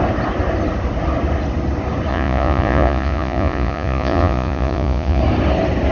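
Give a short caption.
Jet airliner flying low overhead, its engines making a steady, continuous noise.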